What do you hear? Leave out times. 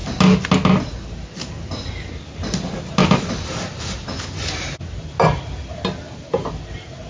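Handling noises on a plywood panel: a string of short knocks and taps.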